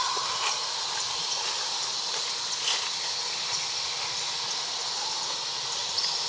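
Outdoor ambience: a steady high-pitched hiss with a few faint clicks scattered through it.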